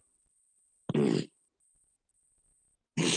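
A person coughing twice, once about half a second in and again near the end, each cough short.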